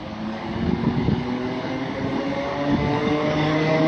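ScotRail Class 318 electric multiple unit pulling away, its traction motors whining in several tones that rise steadily in pitch and grow louder as it accelerates. There are a few knocks about a second in.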